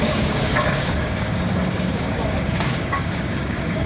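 Truck's diesel engine running with a steady low rumble.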